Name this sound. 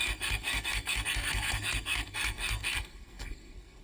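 airsoft gun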